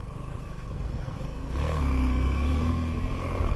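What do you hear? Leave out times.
Motorcycle engine being ridden off-road, revving up and down over and over as the throttle is opened and closed.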